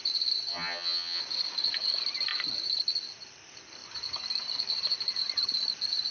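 Crickets chirping in a steady, high, pulsing trill, with a couple of faint sharp ticks about two and two and a half seconds in.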